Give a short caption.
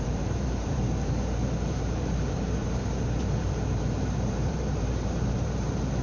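Steady low hum and hiss inside an electric train carriage, with no change in level.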